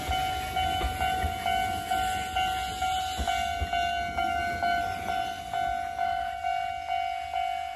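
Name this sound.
crossing bell, train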